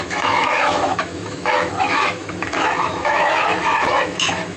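Steel ladle stirring thin, watery curry in an aluminium pressure pan: a run of short swishing strokes with the metal scraping against the pot, and a couple of sharper clinks near the end.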